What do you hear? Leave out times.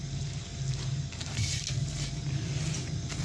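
A hand squeezing and mixing a wet gram-flour batter of sliced potato and onion in a plastic bowl: irregular squelches and rustles, over a steady low hum.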